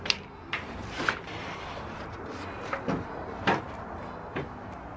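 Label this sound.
knocks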